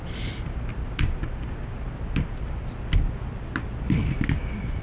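Plastic cabinet parts clicking and tapping as a plastic trim strip is pressed into place along a panel edge: about half a dozen sharp, separate clicks, with a short scrape near the start.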